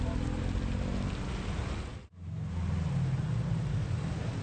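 Cars passing slowly on a wet road, engines running over the hiss of wet tyres. The sound drops out abruptly a little over two seconds in, then comes back with a stronger, deeper engine note.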